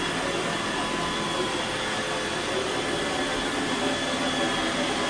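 A steady mechanical whir from a running motor or fan, with a thin high whine over it, unchanging throughout.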